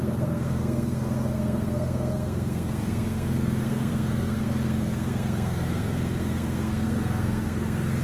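Go-kart engine running steadily as the kart is driven around the track.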